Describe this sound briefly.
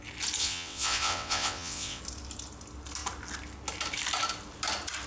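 Lemon halves squeezed with a fork, the juice squirting and dripping through a wire-mesh sieve into a saucepan in a series of short, irregular wet bursts.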